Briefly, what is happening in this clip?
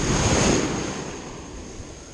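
Small waves breaking and washing up a sandy beach.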